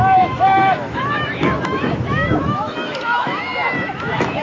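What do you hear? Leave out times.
Many high-pitched girls' voices shouting and calling out over one another across the field.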